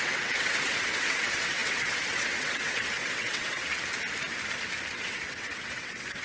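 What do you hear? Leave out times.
A large congregation clapping, the applause slowly dying away over the whole stretch.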